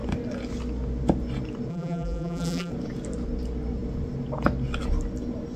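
Close-up chewing and mouth sounds of someone eating chili and rice, with two sharp clicks, one about a second in and a louder one near the end, over a faint steady hum.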